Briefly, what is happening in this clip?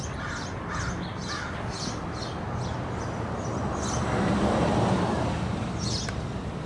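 Birds calling over and over in short clusters of quick notes above a steady low hum.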